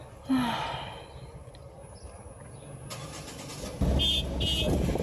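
Car cabin noise: a quiet low hum, then about four seconds in the louder low rumble of the car's engine and tyres on the move. Several short high-pitched beeps ring out over the rumble. A brief vocal sound comes about half a second in.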